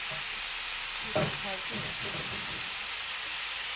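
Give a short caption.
Vegetables and chicken stir-frying in a hot Weber wok: a steady sizzle, with wooden spatulas scraping and knocking against the pan.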